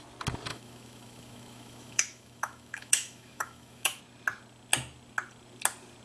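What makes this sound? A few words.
clicking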